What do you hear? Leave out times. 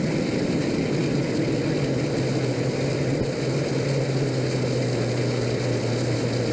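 A LOX-propane liquid rocket motor firing on a static test stand, fed by tank blowdown: a loud, steady roar.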